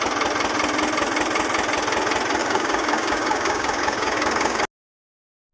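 Small tractor's engine running steadily while driving, with an even low pulsing beat. The sound cuts out abruptly for just under a second near the end.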